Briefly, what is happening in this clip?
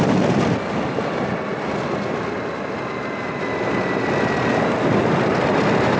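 Suzuki Burgman 650 scooter being ridden, wind buffeting the microphone over the engine and road noise.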